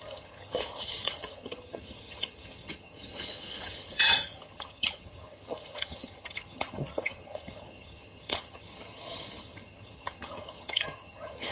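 Close-up mouth sounds of a person eating rice and chicken by hand: chewing with scattered wet clicks and lip smacks, and one much louder sharp smack about four seconds in.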